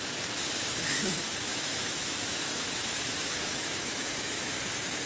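Steady rush of fast-flowing water, an even, unchanging noise.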